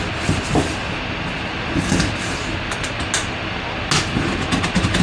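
Folding knife slitting packing tape on a cardboard box, with cardboard handling rustles and scattered sharp clicks; the loudest click comes about three and a half seconds in.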